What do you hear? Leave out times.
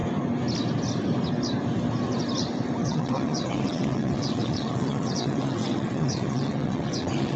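Birds chirping in short, high notes that repeat in quick clusters throughout, over a steady low background hum of outdoor noise.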